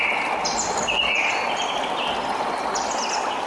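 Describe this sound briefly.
Several songbirds chirping and singing in quick overlapping phrases, over the steady rush of a forest creek.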